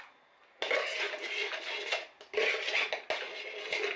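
Metal spoon scraping the inside of a metal tin of dulce de leche, in three scratchy bursts starting about a second in, with a few clicks of spoon on tin.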